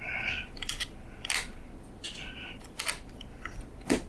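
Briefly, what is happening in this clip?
Irregular small clicks and snaps of an iRiver iHP-120 MP3 player's case being squeezed and forced together by hand, the new battery making it a tight fit.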